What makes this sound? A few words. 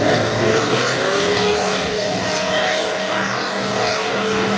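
powerboat engine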